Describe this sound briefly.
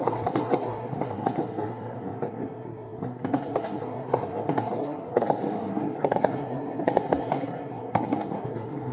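Many fireworks and firecrackers going off at once across the city: a dense, continuous crackle of pops with frequent louder bangs.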